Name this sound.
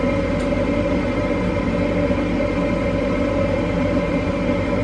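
inducer motor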